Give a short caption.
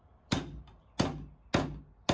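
Hammer knocking a metal joist hanger into place.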